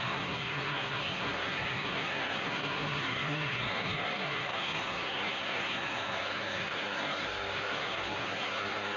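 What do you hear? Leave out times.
Electric pet hair clipper running steadily while cutting a dog's fur.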